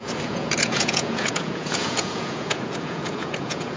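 Scattered light clicks and taps of hands handling things, over a faint steady hiss, with a brief drop-out just after the start.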